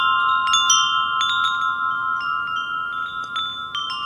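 Wind chime tinkling: light, irregular strikes ring out over a few held tones, slowly fading.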